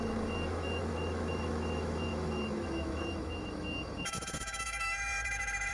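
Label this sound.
vehicle horn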